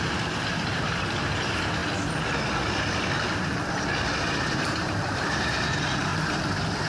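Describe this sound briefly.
Hetzer-type tracked tank destroyer driving past, its engine running steadily and growing louder as it comes close.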